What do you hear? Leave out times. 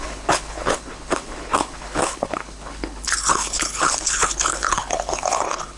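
Frozen corn on the cob being bitten and chewed: a steady run of sharp, crisp crunches, several close together.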